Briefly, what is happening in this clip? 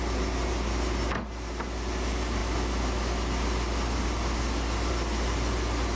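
Wood-Mizer sawmill and Baker edger running together: a loud, steady machinery din with a strong low hum.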